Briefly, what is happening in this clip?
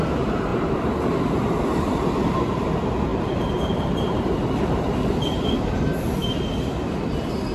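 New York City subway train pulling into an underground station and slowing to a stop: a steady rumble of steel wheels on rail.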